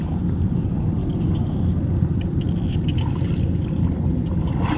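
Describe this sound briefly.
Water pouring and trickling out of a plastic pipe into a plastic basket, over a steady low rumble.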